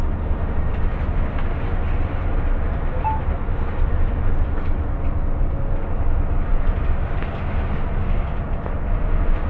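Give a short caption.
Coach bus driving, heard from inside the cab: a steady low rumble of engine and road noise with tyre hiss.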